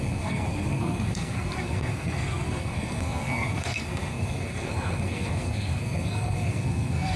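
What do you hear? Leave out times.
Indistinct voices of players and spectators at an outdoor baseball field over a steady low background rumble, with a few short sharp clicks.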